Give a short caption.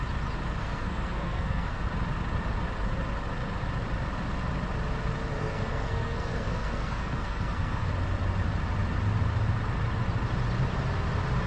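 Steady road traffic, with cars and trucks driving past one after another and swelling louder as the heavier ones go by.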